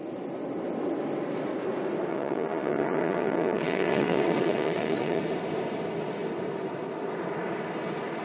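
Ocean surf washing onto a sandy beach, a steady rush of waves that swells about three and a half seconds in and slowly fades toward the end.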